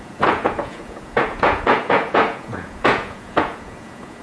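A baby slapping his hands on the top of a box-like toy: about ten sharp, irregular slaps, several coming in a quick run in the middle.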